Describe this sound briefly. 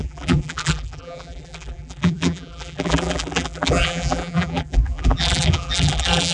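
Hand tools and metal car parts clinking, knocking and rattling as they are worked.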